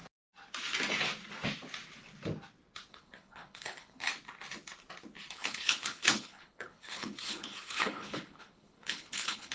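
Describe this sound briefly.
Foam board model-plane parts being handled and worked on a cutting mat: irregular scratching, rustling and small clicks, with a few sharper knocks.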